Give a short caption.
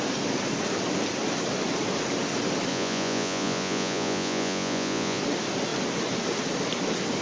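Air-bubble onion washing machine running: water churning and bubbling hard in its stainless tank as air is blown through it, with rinse water spraying from the nozzle bars over the conveyor. A steady rushing noise that does not change.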